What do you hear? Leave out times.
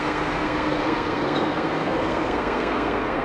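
Boeing 747-8F's four GEnx-2B turbofans heard from afar during the landing rollout.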